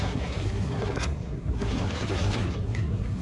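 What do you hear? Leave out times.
A baby crawling on a quilt close to the microphone: soft rustling and scuffing.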